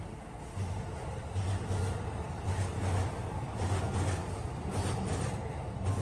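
Loud traffic rumble beneath a steel elevated railway viaduct, growing louder about half a second in, with a low thud repeating about twice a second.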